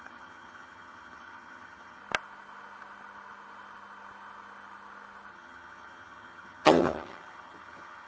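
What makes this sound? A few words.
rifle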